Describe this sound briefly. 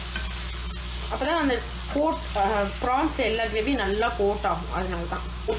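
Marinated prawns sizzling in hot oil in a non-stick frying pan as a slotted wooden spatula stirs and turns them, scraping against the pan with many short pitched squeaks.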